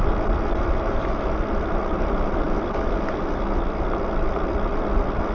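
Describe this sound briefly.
Wind rumbling over a clip-on microphone with tyre noise on asphalt while riding an e-bike: a steady, low, rushing noise with no distinct events.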